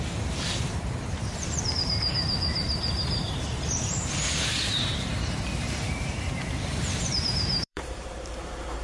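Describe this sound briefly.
Outdoor background noise with a steady low rumble, and small songbirds giving short, rapid, high trills several times in the background.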